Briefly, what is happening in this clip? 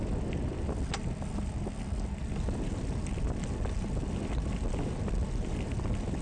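Wind buffeting and tyre road noise on a bicycle's rear-mounted camera microphone while riding, a loud, steady low rumble with a few light clicks.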